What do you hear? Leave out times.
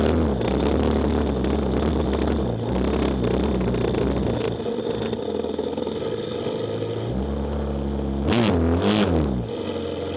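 KTM 450 XC-F dirt bike's single-cylinder four-stroke engine under load on sand, revving up and down with the throttle.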